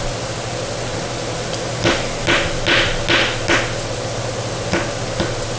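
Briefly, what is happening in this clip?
Light computer mouse clicks over a faint steady hum.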